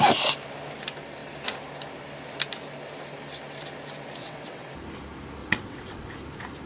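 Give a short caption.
Hands fitting a hose onto a motorcycle engine case.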